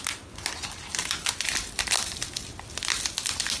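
Thin packaging crinkling as it is handled: tea sachets and a plastic bag being handled, giving a scattered run of short sharp crackles.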